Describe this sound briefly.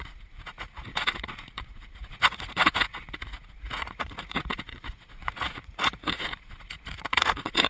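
Mountain bike ridden fast down a rough dirt singletrack: tyres rolling on the dirt over a steady rushing noise, with the bike rattling and many sharp knocks as it hits bumps.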